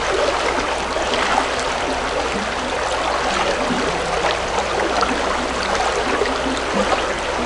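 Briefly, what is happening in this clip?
Steady hiss of running water, like a small stream or trickle over an outflow.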